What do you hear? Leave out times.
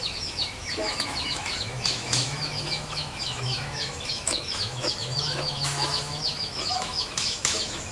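Chickens in the yard: a continuous stream of rapid, high, falling peeps, with lower drawn-out sounds underneath and scattered small clicks.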